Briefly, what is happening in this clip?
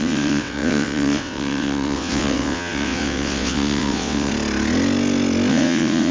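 Husqvarna TE300 two-stroke dirt bike engine being ridden hard, revving up and falling back over and over as the throttle is opened and chopped.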